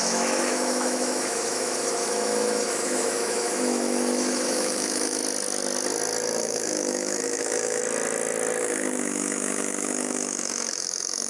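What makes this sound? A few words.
car engine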